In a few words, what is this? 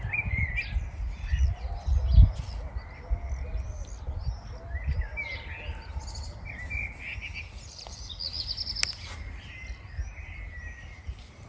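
birds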